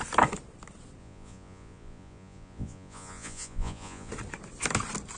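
Hands handling a CD's paper booklet and case: a soft paper rustle just after the start, then a few more quiet rustles and light knocks in the second half.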